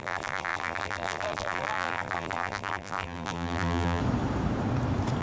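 Small crowd applauding for about three and a half seconds, thinning to a few scattered claps. A low steady rumble is left beneath.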